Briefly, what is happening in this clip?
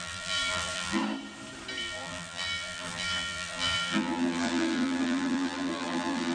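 The steam whistle of Norfolk & Western Class J 611 sounding a low chord in three blasts: a short one, a brief toot.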